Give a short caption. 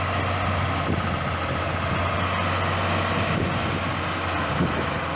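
1996 Komatsu WA180 wheel loader's Cummins 5.9L six-cylinder turbo diesel running steadily with a deep hum.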